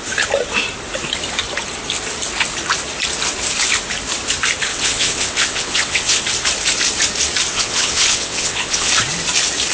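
Water poured from a clay pot splashing and pattering onto a grass-turf roof, a rapid run of small patters and drips that is densest through the middle. A single short, louder sound comes about half a second in.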